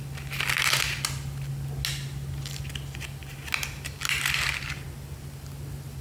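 Stiff glitter paper crinkling and rustling as it is handled and folded, in two short bursts with a few sharp crackles.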